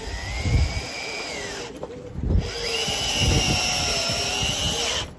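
Ten-year-old McAllister cordless drill driving a long screw: the motor whines up and runs about two seconds, stops, then runs again for nearly three seconds before stopping.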